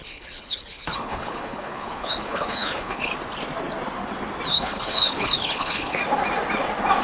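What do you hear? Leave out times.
A chorus of birds chirping, many short rising and falling calls overlapping, over a steady background hiss.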